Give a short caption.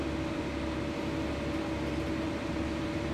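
Steady running noise heard from inside a moving road vehicle: a drive whine over road and tyre noise.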